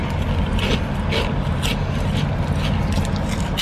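Chewing and crunching of airy cinnamon snacks, with a paper bag rustling as a hand reaches in and a louder crackle near the end. A steady low rumble of the car runs underneath.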